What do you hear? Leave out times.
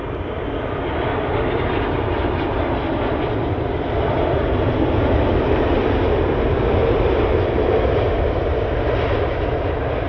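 Airbus A380 airliner's four jet engines on final approach, a steady rumble that grows louder as the aircraft comes in to land.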